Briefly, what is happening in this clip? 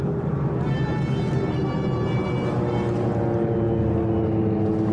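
Vintage propeller aircraft's piston engine droning overhead.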